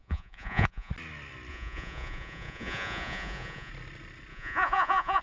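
Dirt bike engine running, its pitch sliding down through the middle, then revved in a quick run of short throttle blips, about six a second, near the end, as the bike is worked out of a creek it is stuck in. A couple of sharp knocks sound in the first second.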